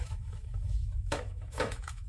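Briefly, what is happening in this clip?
Clear plastic packaging lid being handled and lifted off a foam tray.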